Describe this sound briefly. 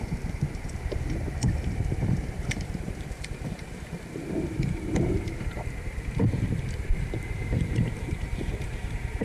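Underwater sound picked up through a waterproof camera housing: low muffled rumbling with irregular knocks and scattered sharp clicks, and a faint steady high whine.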